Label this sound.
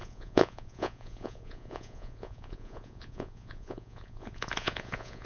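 chewing chalk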